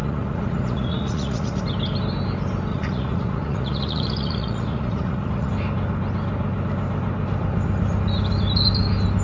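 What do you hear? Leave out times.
A narrowboat's engine running steadily.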